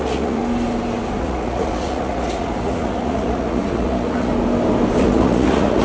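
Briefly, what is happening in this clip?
Running noise inside a Singapore MRT train carriage: a steady rumble with a hum that comes and goes.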